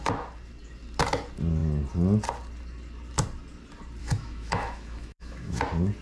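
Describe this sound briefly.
Knife slicing bell pepper on a cutting board.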